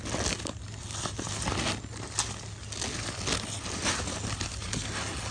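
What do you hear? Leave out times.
Grass and squash vines rustling and crinkling as they are pulled aside and snipped with scissors to cut a butternut squash from its vine, with many small clicks and snaps.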